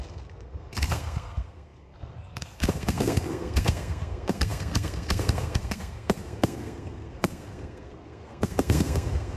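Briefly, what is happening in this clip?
Aerial fireworks shells bursting.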